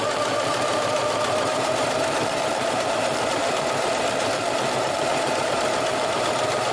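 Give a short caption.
A small machine running with a rapid, even clatter and a steady hum.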